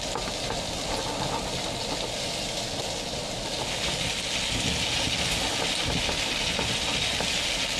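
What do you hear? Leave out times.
Sausages sizzling on a grill grate over a wood fire, with fat dripping and spitting onto the embers. The hiss is louder.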